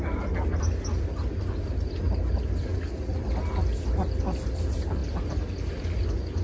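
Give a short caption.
Ducks quacking now and then in short calls, over a steady low rumble.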